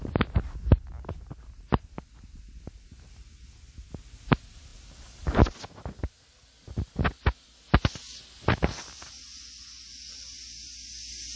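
Irregular knocks and thumps from a handheld phone being moved and handled while its owner walks around the layout. The thumps are thickest at the start and again about five and a half to eight and a half seconds in, and a steady hiss takes over near the end.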